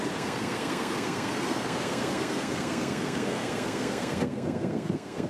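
Ocean surf breaking on a beach, a steady loud hiss, with wind on the microphone. About four seconds in the surf hiss cuts off abruptly, leaving low, gusty wind buffeting the microphone.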